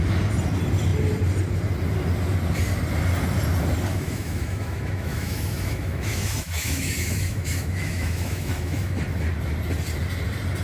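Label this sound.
train horn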